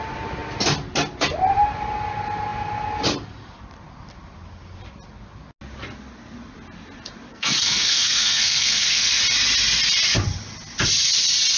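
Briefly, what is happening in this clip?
GS Boxer Swing Pro20 tyre changer working.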